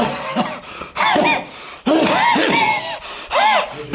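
Wordless vocal groans and gasps from an actor: several short moans that rise and fall in pitch, with breaths between, as of someone in distress.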